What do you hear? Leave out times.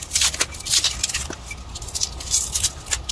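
Blue masking tape being peeled and torn off the steel head of a hatchet multitool: irregular crackling rips and crinkles.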